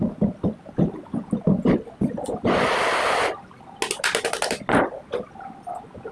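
Hands lacing binding tape around the copper end windings of an electric motor stator during a rewind. The sound is rustling with many small clicks and taps, and a rasping noise a little under a second long about two and a half seconds in.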